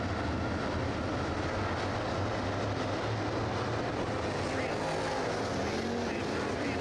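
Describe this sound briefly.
A field of dirt late model race cars with GM 602 crate V8 engines running laps together. The engines make a loud, steady, unbroken noise.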